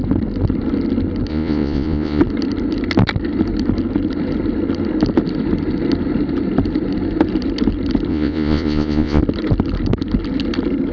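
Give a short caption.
A bicycle rattling and jolting over a bumpy grass and dirt track, with wind buffeting the microphone: a steady low rumble broken by frequent sharp clicks and knocks.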